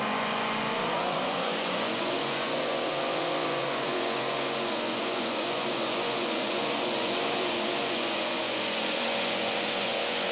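Twin-engine modified pulling tractor running flat out under load as it pulls a sled. Its loud engine note rises at the start, then wavers up and down, and cuts off suddenly near the end.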